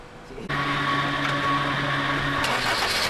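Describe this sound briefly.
A short sharp knock.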